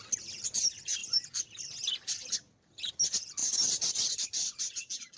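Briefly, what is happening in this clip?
Budgerigars chattering.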